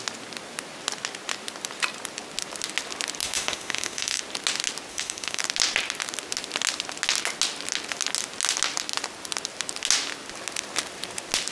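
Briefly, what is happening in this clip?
Small campfire of dry twigs and split wood crackling.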